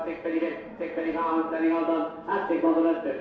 Drumshanbo, Co. Leitrim, Ireland - The Sunken Hum Broadcast 75 - The Meditative Sounds of The Drumshanbo Cattle Mart - 16 March 2013
Took a stroll down to the ole' evening cattle mart in Drumshanbo. The auctioneers voice is like a meditative chant or a call to pray. I had never been to the mart before and soon noticed I was the only gal in the building (until the very end when a very well dressed nine year old mini-farmer came in with her dad).
We sat and watched this fella auctioning cattle for about an hour and he didn't stop going once. The whole time he does his chant his leg beats up and down to the rhythm of his voice. Eventually I felt like getting up and doing a little dance. But I constrained myself.
Recorded with a Zoom H4